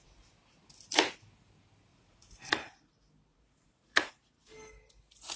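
Kitchen knife chopping red onion and tomato on a plastic cutting board: three sharp, separate chops about a second and a half apart, then a quicker run of cuts near the end.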